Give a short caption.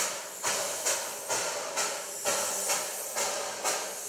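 Darjeeling Himalayan Railway B-class saddle-tank steam locomotive pulling away with a train. A hiss of steam comes first.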